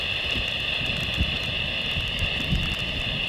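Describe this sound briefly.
Jet airliner climbing away after takeoff: a low engine rumble, buffeted by gusts of wind on the microphone, over a steady high-pitched drone.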